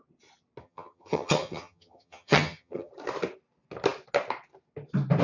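Hands handling a metal Upper Deck The Cup hockey card tin and its packaging: a quick, irregular string of crinkles, scrapes and light knocks.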